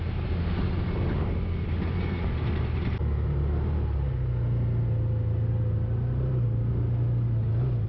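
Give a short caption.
Engine of an open side-by-side UTV running under way on a rough dirt trail.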